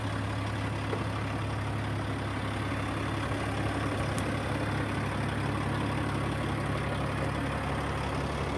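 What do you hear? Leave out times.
A 2006 Sterling AT9500 truck-tractor's diesel engine idles steadily and grows gradually louder.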